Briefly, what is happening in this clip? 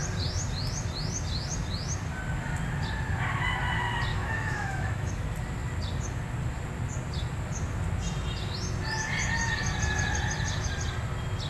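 Small birds chirping and trilling on and off.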